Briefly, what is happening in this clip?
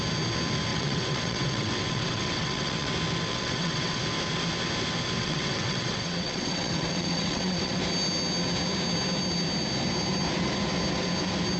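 Propane-fired metal-melting furnace burner running with a loud, steady rush of flame and air, as when melting cast iron.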